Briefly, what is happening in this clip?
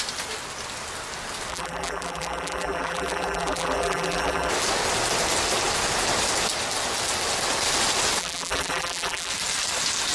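Marinated bulgogi sizzling in a frying pan over a wood-burning Solo Stove, a dense hiss with sharp pops and spatters.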